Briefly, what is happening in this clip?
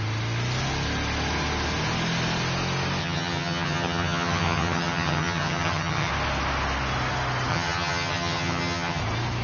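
Side-by-side utility vehicle's engine running under way, its pitch rising and falling with the throttle, over a steady hiss.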